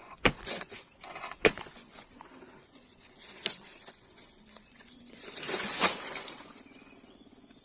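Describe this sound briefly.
Steady high-pitched drone of insects, broken by scattered sharp snaps and crackles of dry palm fronds and leaf litter being stepped on or handled.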